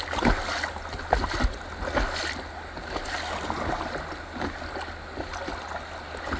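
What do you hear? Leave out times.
Fast river water rushing and splashing around an inflatable kayak, with frequent short splashes and knocks against the hull and a low wind rumble on the microphone.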